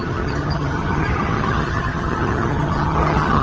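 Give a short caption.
Steady highway traffic noise: tyre and engine rumble of vehicles driving, with a semi-trailer truck passing close alongside.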